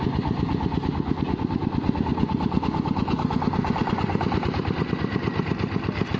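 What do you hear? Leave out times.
Single-cylinder diesel engine of a công nông farm tractor running, heard close up, its firing strokes making a rapid, even chugging that holds steady throughout.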